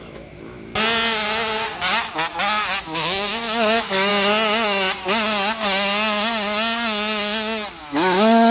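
Dirt bike engine running hard at high revs close by as it climbs a hill, its buzzing note dipping several times as the throttle comes off and on. Near the end it falls away briefly, then rises in pitch again and holds steady.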